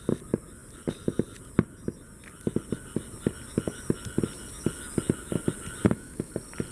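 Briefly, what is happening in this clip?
Fireworks display.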